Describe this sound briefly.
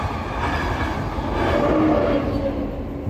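A České dráhy class 362 electric locomotive and its train passing over the level crossing.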